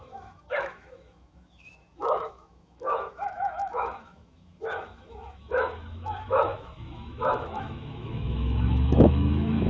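Dog barking repeatedly in short barks. From about six seconds in, a vehicle's low engine rumble builds, loudest near the end as it comes close.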